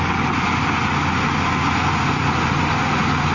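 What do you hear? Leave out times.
Shantui crawler bulldozer's diesel engine running steadily as the dozer pushes soil with its blade.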